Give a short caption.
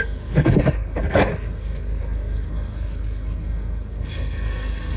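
Scattered knocks and scrapes of handling.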